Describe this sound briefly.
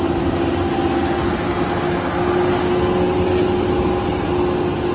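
Tractor-drawn maize forage harvester running steadily while chopping maize for silage: a steady engine hum over an even rush of noise.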